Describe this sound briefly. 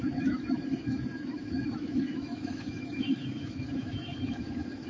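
Battered finger fish deep-frying in a large wok of hot oil, the oil bubbling and sizzling steadily.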